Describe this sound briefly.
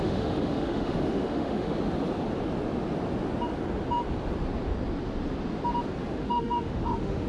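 Minelab Equinox 800 metal detector giving clusters of short, same-pitched beeps as its coil sweeps back and forth, signalling metal buried under the coil. The beeps sound over a steady rush of wind and surf.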